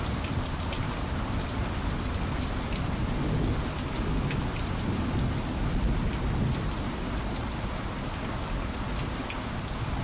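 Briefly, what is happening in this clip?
Heavy, steady rain with a deep low rumble underneath that swells and eases slowly.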